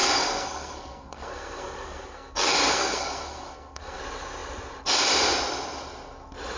Sound effects > Human sounds and actions
Someone breathing through a respirator.